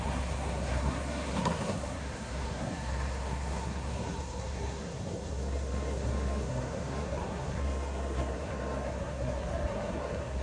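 Bobcat E42 mini excavator's diesel engine running steadily under load, with a whine that wavers up and down as the boom swings and the bucket digs. A single knock sounds about one and a half seconds in.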